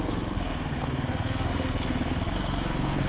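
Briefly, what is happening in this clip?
Dirt bike engine running steadily at low revs on a steep singletrack descent.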